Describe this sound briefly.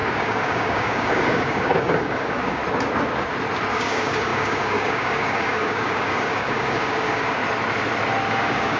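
Interior running noise of a Tatra T3 tram on the move: a steady rumble of wheels and car body on the rails.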